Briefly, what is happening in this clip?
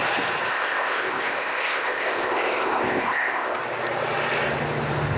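Diesel locomotive engine of a Metra commuter train running under load as the train pulls away, a loud steady low hum with rolling rail noise.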